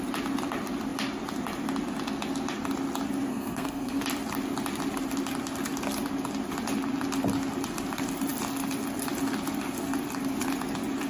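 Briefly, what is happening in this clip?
Garlic-butter sauce bubbling and crackling in a frying pan of crabs, with many small pops and clicks as raw shrimp are laid in, over a steady low hum.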